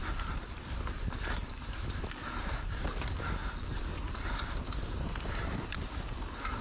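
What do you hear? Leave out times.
Mountain bike descending a rough trail at speed: wind buffeting the microphone throughout, with many sharp rattles and knocks from the bike over roots and rocks.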